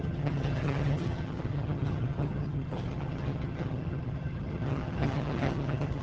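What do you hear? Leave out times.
CSX freight train rolling past with a steady rumble and a continuous run of clicks from the wheels crossing rail joints.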